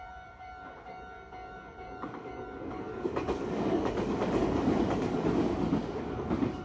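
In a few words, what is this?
train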